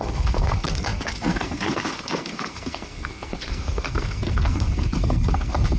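Arabian stallion's hooves striking a dirt paddock as he trots loose, a quick irregular run of soft thuds. A low rumble swells near the start and again past the middle.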